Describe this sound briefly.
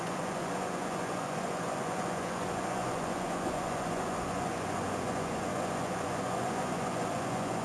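A steady mechanical hum with hiss, even and unchanging throughout.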